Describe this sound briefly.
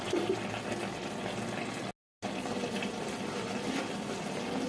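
Pot of rice simmering uncovered on a low flame, a steady watery hiss.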